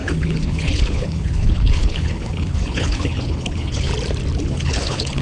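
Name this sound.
wading water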